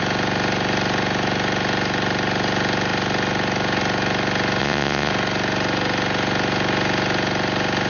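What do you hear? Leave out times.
Denyo DA-2405 portable diesel generator's single-cylinder engine running steadily under about 1.46 kW of heater load, burning diesel emulsified with 20% water.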